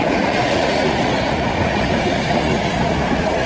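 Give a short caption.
PKP Intercity passenger train passing close by at speed.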